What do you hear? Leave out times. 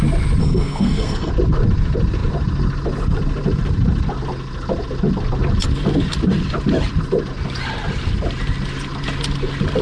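Water lapping and slapping against the hull of a small fishing boat, with wind on the microphone and a steady low hum.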